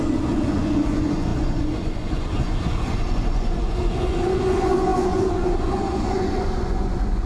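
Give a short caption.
Berlin S-Bahn class 485 electric train pulling away and passing close by. Its motor whine rises slowly in pitch as it gathers speed over the rumble of the wheels, growing louder and peaking as the cars go past.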